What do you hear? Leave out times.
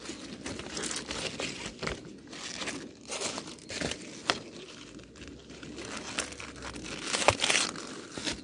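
Knife slicing spring onions on a plastic cutting board: irregular crisp crunches as the blade goes through the stalks, with sharp taps as it meets the board.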